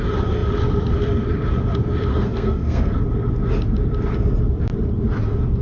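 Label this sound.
scooter wheels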